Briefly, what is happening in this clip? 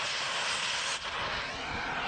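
Oxy-fuel torch flame burning with a steady rushing hiss, heating a tapered roller bearing so it expands and drops off the wheel planetary hub.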